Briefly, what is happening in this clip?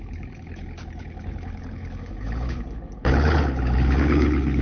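Supercharged 6.2-litre V8 of a Camaro ZL1 1LE through a Corsa Extreme cat-back exhaust: idling steadily.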